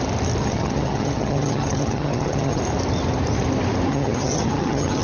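Insects chirping at a high pitch in irregular pulses over a steady low rumble.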